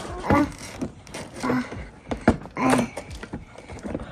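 Fingers pressing and picking at the perforated cardboard door of an advent calendar: scattered soft clicks, taps and scrapes.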